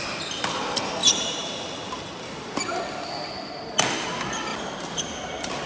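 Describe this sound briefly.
Badminton rally: several sharp racket-on-shuttlecock hits.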